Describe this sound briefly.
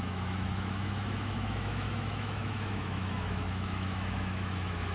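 Heavy diesel engine of earthmoving machinery running steadily with a deep drone, its pitch shifting slightly as it works.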